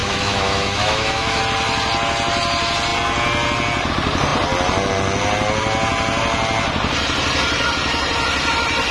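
Circular sawmill blade ripping a mahogany balk, driven by a single-cylinder diesel engine that runs steadily throughout. The blade's whine wavers up and down in pitch as it cuts under load, and settles to a steadier tone after about seven seconds.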